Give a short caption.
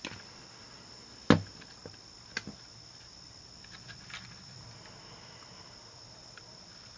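Light plastic clicks and knocks from the case and circuit board of a Panasonic RQ-V51 portable cassette player being handled and pried apart.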